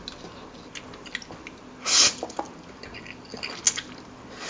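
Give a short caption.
A person slurping up mouthfuls of spicy instant noodles and chewing them wetly, with a few short slurps and a small click.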